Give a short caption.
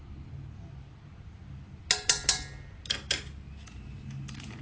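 Kitchen handling sounds over a steady low rumble.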